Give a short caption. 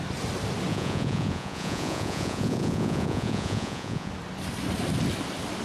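Wind buffeting the microphone and choppy waves, with the steady drone of a Yamaha 3 hp single-cylinder two-stroke outboard pushing a small inflatable boat at cruising speed.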